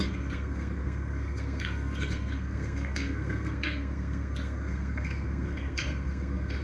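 Close-miked eating of small baklava pieces: irregular crisp crackles and sticky chewing sounds over a steady low hum.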